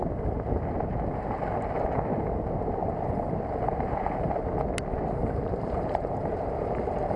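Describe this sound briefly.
Steady wind rush on a camera mounted outside a Ford Ranger pickup, with tyre and road noise from driving along a dirt track. A few sharp ticks are scattered through it.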